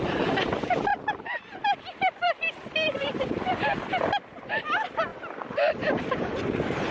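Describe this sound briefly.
Sled rushing down a snowy slope: rough, gusty rushing of snow and wind buffeting the microphone.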